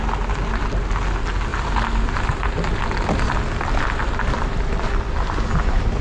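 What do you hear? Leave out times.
Wind buffeting the microphone as a steady low rumble.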